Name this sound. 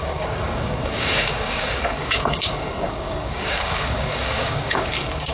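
squeeze bottle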